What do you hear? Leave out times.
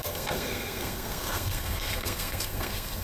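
A few light clicks and taps from a cordless ratchet and socket, worked by hand on the belt tensioner of a BMW M52 engine.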